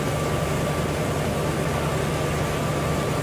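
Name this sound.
engine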